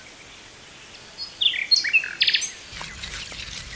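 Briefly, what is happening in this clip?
Wild birds chirping.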